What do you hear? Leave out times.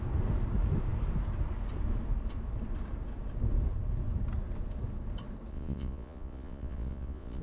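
Wind rumbling over the microphone of a camera on a moving bicycle.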